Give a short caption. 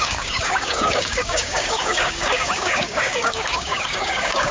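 A large flock of free-range chickens clucking and calling all at once.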